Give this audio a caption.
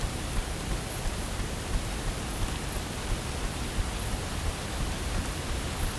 Soundscapes > Nature
2025 09 08 01h55 Gergueil in combe de poisot - Vorest valley ambience
Subject : Ambience recording of the forest. Inside a "combe" (bottom of valley) forest. Microphone was under a bolder/rock with a tree ontop a few meters from the path. Date YMD : 2025 September 08, 01h55 Location : Gergueil 21410 Bourgogne-Franche-Comté Côte-d'Or France. Hardware : Zoom H2n XY mode. Small rig magic arm. Weather : Rain. Processing : Trimmed and normalised in Audacity. Zoom was set at 6gain, added a little in post. Notes : Nothing of significance, I don't hear many animals sadly. There is a thunderstorm and heavy rain in the recording.
21410, ambiance, ambience, combe, Cote-dor, country-side, field-recording, forest, France, Gergueil, H2n, nature, night, rural, Tascam, valley, XY, Zoom